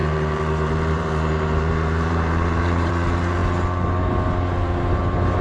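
Yamaha Vino scooter's small two-stroke engine running at a steady, nearly unchanging pitch under throttle as the scooter pulls away from a stop. The engine sounds sluggish getting up to 20 mph.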